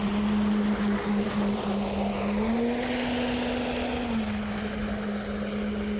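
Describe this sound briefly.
Motor of an Aquacraft Lucas Oil 29-inch RC catamaran boat running at part throttle with a steady hum.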